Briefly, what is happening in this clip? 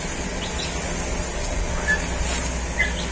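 Steady outdoor background hiss with a low rumble, and small birds chirping in quick runs of short high notes several times.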